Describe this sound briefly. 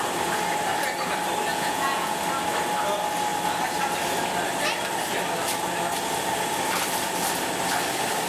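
Roller (calender) heat transfer sublimation machine running: a steady mechanical drone with a constant high whine, broken by scattered light clicks.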